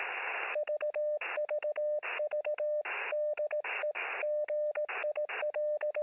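Morse code received over a radio: about a second of static hiss, then a single steady beeping tone keyed in short and long elements (dots and dashes), with static rushing in between them. It stops abruptly near the end.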